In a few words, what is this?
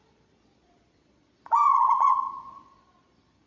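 zebra dove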